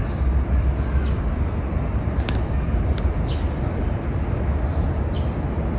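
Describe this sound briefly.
Outdoor ambience: a steady low rumble with about ten short, high chirps scattered through it, like small birds calling.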